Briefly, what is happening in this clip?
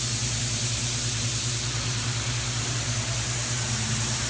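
Compressed-air hiss of a DeVilbiss Tekna spray gun spraying sealer.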